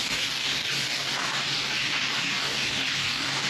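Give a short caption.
Water hissing and splashing over a wool rug being washed, with a steady low hum underneath.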